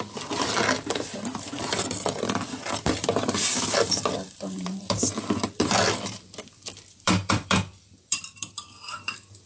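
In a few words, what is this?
spoon in pot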